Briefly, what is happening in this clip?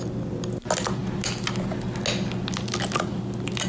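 Metal fork tapping and scraping against a ceramic bowl as mashed banana is stirred and scraped out into a stainless steel bowl: a string of irregular sharp clicks, about a dozen.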